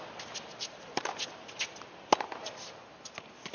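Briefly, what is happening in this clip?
Tennis rally on a hard court.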